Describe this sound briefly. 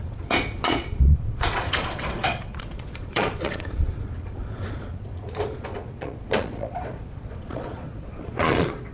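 Cast-metal parts of a 1954 Shopsmith Mark V combination machine clanking and knocking as it is taken down from its table-saw setup for the lathe. Sharp metallic clanks and rattles come at irregular intervals.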